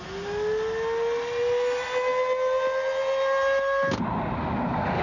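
Saab 37 Viggen's jet engine whining and rising steadily in pitch as it spools up. A little past three and a half seconds in, this gives way abruptly to a loud, steady rushing roar.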